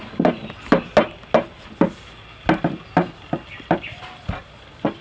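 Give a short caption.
Hands patting and slapping a sheet of dough flat on a floured wooden tabletop.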